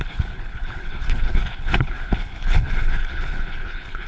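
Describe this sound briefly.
Mountain bike descending a gravel forest trail at speed: wind on the microphone over the steady rumble and rattle of tyres on loose gravel, with a couple of sharp knocks from bumps in the trail.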